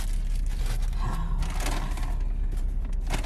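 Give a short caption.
Paper takeout bag and food wrappers rustling and crinkling as they are handled and rummaged through, over a steady low hum.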